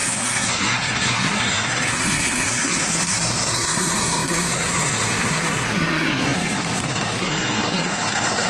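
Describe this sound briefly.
Boat engines running at speed on open water, a steady drone mixed with rushing wind and water.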